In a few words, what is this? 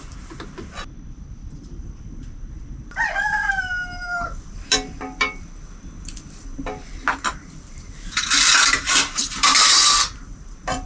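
rooster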